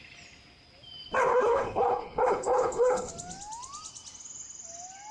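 Puppy barking: a quick run of short, high barks starting about a second in, followed by a few thin rising whistle-like tones.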